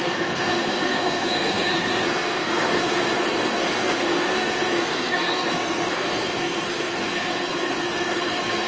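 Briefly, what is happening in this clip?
Freight train of tank cars rolling past at trackside: a steady loud rumble of steel wheels on rail, with steady whining tones from the wheels held over it.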